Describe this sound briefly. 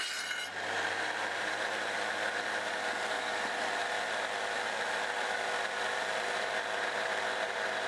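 Wet tile saw with a 7-inch diamond blade cutting through a rock.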